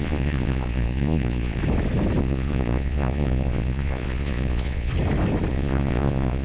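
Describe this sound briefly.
Mountain bike riding over rough dirt and rock: wind rushing over the action camera's microphone and the tyres and bike rattling over the trail.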